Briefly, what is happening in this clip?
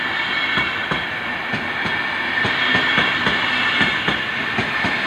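Push-pull Intercity train departing past the microphone: wheels clicking over rail joints as the coaches roll by, growing steadily louder.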